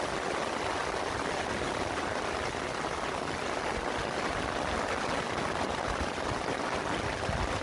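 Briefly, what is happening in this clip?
Heavy rain pouring steadily onto grass, garden beds and leaves: a dense, even hiss, with a few brief low rumbles.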